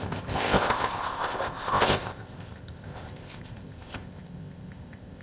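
Paper fast-food bag crinkling and rustling for about two and a half seconds as a hand reaches into it, then quieter chewing of french fries with small, soft clicks.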